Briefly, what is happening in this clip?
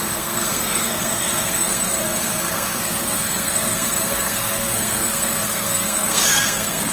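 Deckel Maho DMU 50 ecoline machining centre running with a steady hum and a constant high thin tone.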